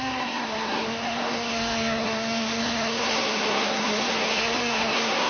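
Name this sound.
tractor engine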